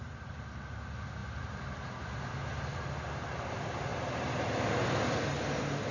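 Two DD51 diesel locomotives, double-heading a passenger train, approach and pass close by. Their engines give a steady low drone that grows louder throughout and is loudest near the end as they go past.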